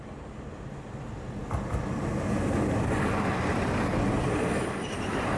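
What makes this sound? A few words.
diesel train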